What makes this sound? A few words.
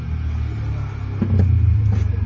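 car fan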